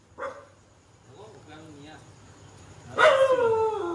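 Dog barking: a short bark about half a second in, then a loud, long cry falling in pitch near the end.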